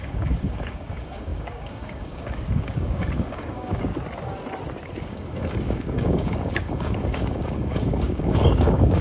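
Footsteps and a metal airport luggage trolley rattling along concrete pavement, with many small knocks and clatters and people's voices around. The rattle gets louder about eight and a half seconds in.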